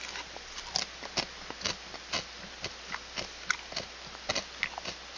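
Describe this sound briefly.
A person chewing a mouthful of chicken close to the microphone.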